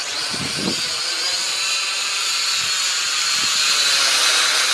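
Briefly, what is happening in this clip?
Syma toy quadcopter flying overhead.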